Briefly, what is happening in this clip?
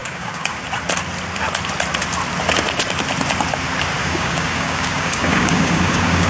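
Dogs playing with a stick in wet mud: a quick run of sharp clicks and knocks from paws and the stick.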